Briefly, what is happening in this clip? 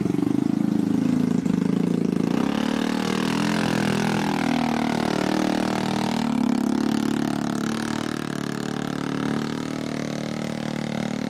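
ATV engines running and revving, rising and falling in pitch, as the machines plough through a flooded mud ditch.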